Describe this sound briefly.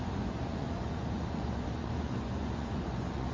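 A running fan: a steady low hum with an even hiss that does not change.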